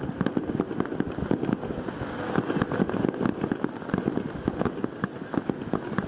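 Fireworks display with many shells bursting in quick succession: a dense run of sharp bangs and crackles, several a second, over a steady rumble of overlapping booms.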